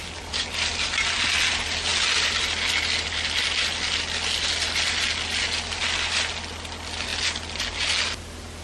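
Disposable plastic gloves crinkling and rustling as hands fold flat fish cake sheets and thread them onto wooden skewers; the crinkling stops about a second before the end. A low steady hum runs underneath.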